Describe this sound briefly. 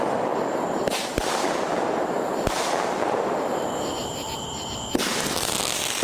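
Fireworks going off in a long barrage: a dense, continuous crackle studded with many sharp pops and bangs.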